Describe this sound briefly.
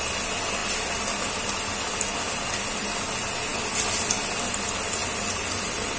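Pakoras deep-frying in hot oil in a karahi.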